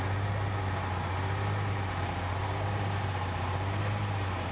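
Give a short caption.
Large tractor diesel engine running steadily at constant speed, with a slight regular wavering in its note.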